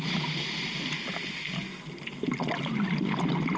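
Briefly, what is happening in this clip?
Scuba regulator breathing underwater: a short hiss on each inhale.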